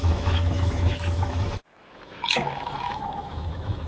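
Steady low hum of a boat engine idling, which cuts off suddenly a little under two seconds in. After a short silence a quieter background returns, with a brief steady tone.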